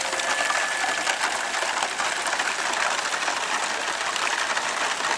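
Radio-controlled model plane's motor running steadily at high power as it takes off and climbs away, mixed with a steady hiss of rain and water.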